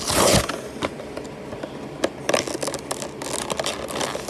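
Cardboard backing of a toy car's blister pack being ripped open by hand: one loud tear just after the start, then a few sharp clicks and scattered crackles of card and plastic as the package is handled.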